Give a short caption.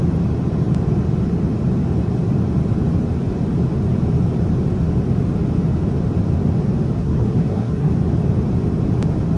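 Steady cabin noise inside a Boeing 787-9 Dreamliner in flight: an even, deep rush of engine and airflow noise that does not change.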